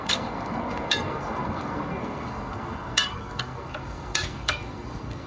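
Roti frying in oil on a large flat iron griddle, a steady sizzle, with a metal spatula clinking sharply against the pan about six times as it flips and presses the flatbreads.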